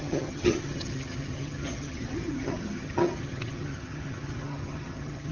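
Steady low hum with crackling hiss, broken by a few short clicks, the loudest about a second in and about three seconds in, and a brief muffled sound near the end.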